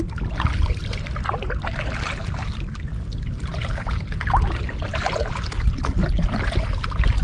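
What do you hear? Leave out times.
Kayak paddles dipping and splashing in calm water, with water trickling and dripping off the blades between strokes, over a steady low rumble.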